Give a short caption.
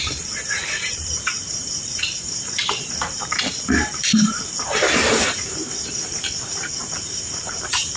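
Close-miked eating sounds.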